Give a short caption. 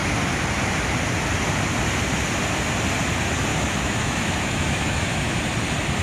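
Waterfall at full flow pouring over rock ledges.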